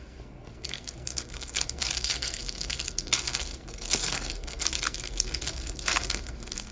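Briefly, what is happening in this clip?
Clear plastic wrapper of a Panini Prizm cello pack of trading cards being torn and peeled open by hand.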